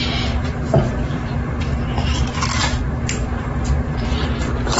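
Close-up eating sounds of frozen popsicles: scattered crisp clicks and crunches of ice being bitten and sucked, with a soft knock about a second in.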